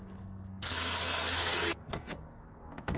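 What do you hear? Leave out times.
Hard plastic cargo-floor panels and the tool tray of a 2017 Toyota Highlander being handled and fitted back into the rear cargo well: repeated knocks, clacks and clicks of plastic on plastic.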